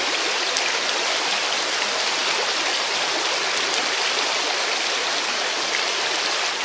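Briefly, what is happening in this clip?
A shallow rocky creek running over stones in a steady, rushing flow.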